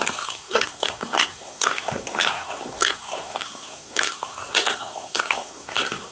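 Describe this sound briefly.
Two people eating crisp fried pooris close to the microphone, biting and chewing: a dense, irregular run of sharp crunches and crackles.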